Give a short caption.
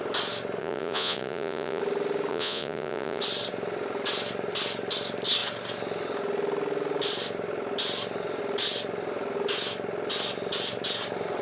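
Small air compressor running with a steady hum while an air blow gun on a coiled hose fires many short blasts of compressed air in quick clusters, blowing dust out of a laptop's cooling fans and heatsink.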